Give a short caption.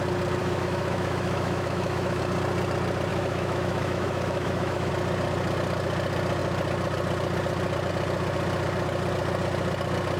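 1943 military generator set's engine running steadily under its governor, with the generator turning. The sound holds an even, unchanging note throughout.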